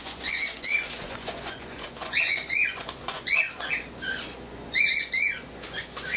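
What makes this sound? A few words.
aluminium foil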